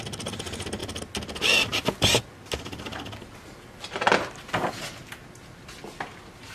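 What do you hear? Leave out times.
A hardcover picture book being handled and its pages turned.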